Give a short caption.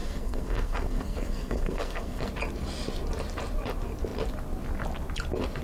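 Close-miked chewing and biting of a hand-eaten meal of string bean adobo with liver, fried tilapia and rice, with scattered sharp crunches throughout.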